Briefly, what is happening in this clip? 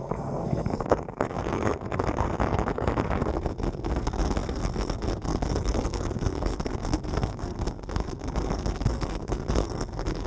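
Road bike rattling and rumbling over cobblestones, heard through a handlebar-mounted camera that shakes with the constant vibration, with some wind on the microphone.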